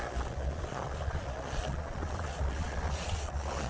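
Wind buffeting the microphone outdoors, an uneven low rumble that rises and falls.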